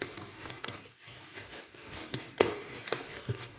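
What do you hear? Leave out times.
Hands kneading a hot, freshly cooked flour-and-semolina dough on a hard countertop: irregular soft slaps and pats.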